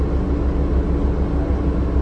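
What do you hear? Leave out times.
Cummins ISL9 inline-six diesel of an Orion VII city bus running steadily, heard from inside the cabin as a constant low rumble with a steady hum.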